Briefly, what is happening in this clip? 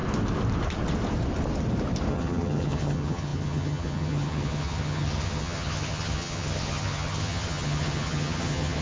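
Heavy rain pouring down, a steady hiss of downpour.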